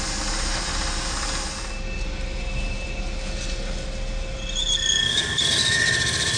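Wood lathe running as a Forstner bit held in the tailstock bores into the spinning solid-plastic bowling ball. About four and a half seconds in, a high squeal from the bit cutting joins the steady drone.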